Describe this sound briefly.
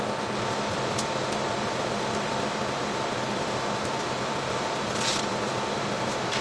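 Steady hum and whoosh of a ventilation fan with a faint steady whine, at an even level throughout.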